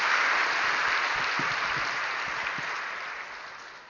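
Audience applause, a dense patter of many hands, dying away steadily and fading out near the end.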